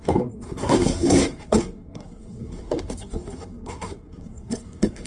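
Cardboard box being handled: irregular scuffs and knocks, loudest between one and two seconds in, followed by a few lighter taps.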